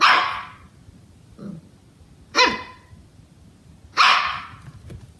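A puppy gives three sharp single barks a couple of seconds apart, with a faint low sound between the first two. It is barking at an unfamiliar new toy it is wary of.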